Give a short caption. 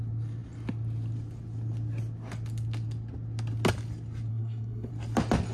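A cardboard generator box being opened: tape and flaps pulled and folded back.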